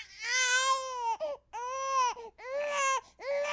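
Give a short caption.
Baby crying.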